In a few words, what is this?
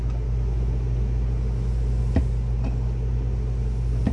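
foot pump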